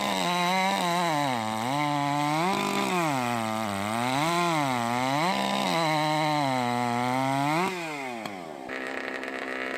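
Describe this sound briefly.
Unlimited-class racing chainsaws at full throttle cutting through a timber cant. The engine pitch sags and climbs back over and over as the chain bites into the wood and clears the cut. The sound changes abruptly a few times as one saw's run gives way to another's.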